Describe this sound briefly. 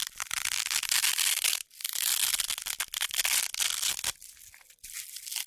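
Wide hook-and-loop (Velcro) tape being peeled apart by hand again and again: a crunchy, crackling rip as the hooks pull out of the loops.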